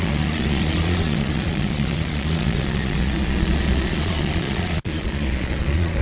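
Steady low rumbling background noise, with a momentary break about five seconds in.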